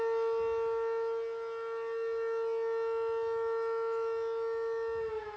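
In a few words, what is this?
siren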